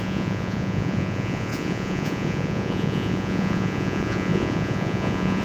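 Steady mechanical droning hum of workshop machinery, with a few short metallic clicks from a steel tyre lever against the rim and tyre bead.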